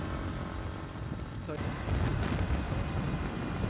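Motorcycle engine running at a steady pace with wind noise: a continuous low rumble.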